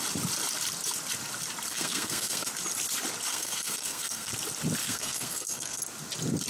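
Water splashing and sloshing irregularly as a young blue heeler paws and stomps around in a plastic kiddie pool.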